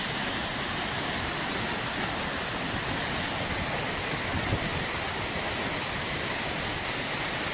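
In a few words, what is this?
waterfall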